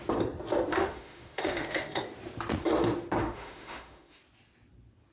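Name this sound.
canister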